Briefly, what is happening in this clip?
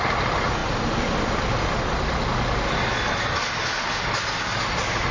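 Touring coach's engine running loud and steady as the coach pulls away.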